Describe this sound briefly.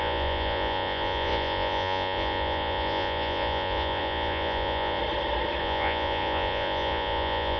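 Steady drone of an aircraft's engine in flight during the approach, with several constant tones over a low rumble and no change in power.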